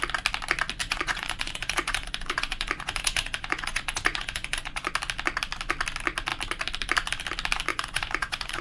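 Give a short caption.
Fast, continuous typing on a KBD75v2 mechanical keyboard fitted with lubed NovelKeys Cream linear switches and GMK doubleshot ABS keycaps: a dense stream of keystroke clacks, broken by a few brief pauses.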